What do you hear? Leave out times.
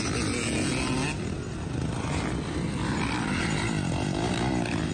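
Several motocross dirt bikes racing past, engines revving up and down repeatedly as the riders open and close the throttle, loudest as bikes pass close by.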